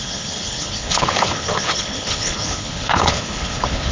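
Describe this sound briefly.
Insects chirring steadily in several high-pitched bands.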